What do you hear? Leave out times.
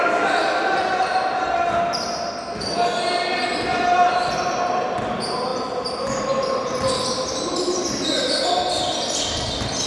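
Basketball dribbling on a hardwood court in a large indoor hall.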